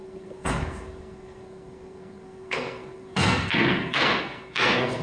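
Snooker play: a single sharp click of the cue striking the cue ball about half a second in and a fainter click a couple of seconds later, then six loud, sharp knocks in quick succession, each with a short ringing tail.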